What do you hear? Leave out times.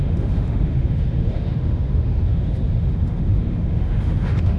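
Water splashing and dripping as a wet mesh fishing net is lifted and worked in knee-deep water.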